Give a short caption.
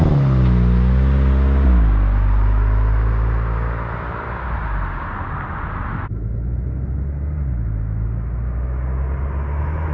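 Stock exhaust of a Mk8 Volkswagen GTI's turbocharged 2.0-litre four-cylinder as the car accelerates away from the roadside, its note rising through the revs and dropping with each gear change. It is heard over several pulls.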